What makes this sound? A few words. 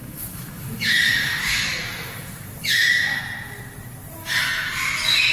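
animal call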